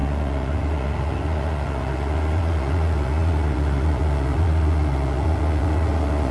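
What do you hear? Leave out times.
Komatsu D58E crawler bulldozer's diesel engine running steadily under load as the blade pushes a pile of topsoil: a loud, even, low drone.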